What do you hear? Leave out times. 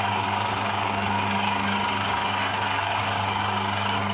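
Shredder machine's motor running empty with a steady hum.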